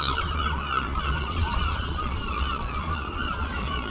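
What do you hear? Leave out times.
A faint, continuous chorus of many birds calling at once: a dense mid-pitched chatter of overlapping calls, with thin high calls of small birds repeating above it.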